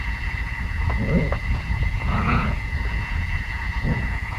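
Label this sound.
puppy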